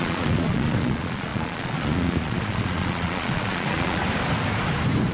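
Water spilling over a small concrete weir in a river: a steady rushing splash with a low rumble.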